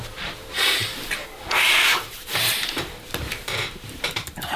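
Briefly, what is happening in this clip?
A man breathing heavily, with several loud gasping breaths.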